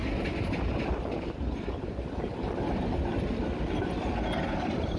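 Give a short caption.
A two-car street tram running past close by on its rails: a steady rumble of wheels and running gear, with a few sharp clicks.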